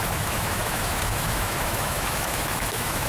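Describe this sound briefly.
Steady rain falling: a dense, even hiss of rain with scattered individual drop hits.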